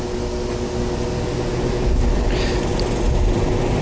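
Lasko 20-inch box fan running at its lowest speed, a steady electric-motor hum with the rush of its blades moving air. A brief low rumble comes about halfway through.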